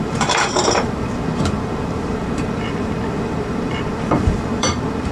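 Metal kitchen utensils clinking and tapping against a glass mixing bowl while dry dough ingredients are mixed. There are a few separate clinks, a small cluster about half a second in and a couple more around four and a half seconds in.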